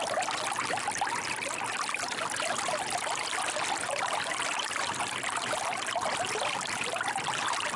La Tranche-sur-Mer, France - Channel on the beach
During low tide, crossing a "baïne" river. The "baïne" (said in french like baheen) is a geographical phenomenon unique to the Aquitaine coast of France. It takes the form of a small pool of water, parallel to the beach, directly connected to the sea. When the tide is receding, they cause a very strong current out to sea, the ground is quicksand. It's strongly dangerous. I crossed it because of residents said me I could because of the hour (very low tide), but I wouldn't do it alone.
23 May 2018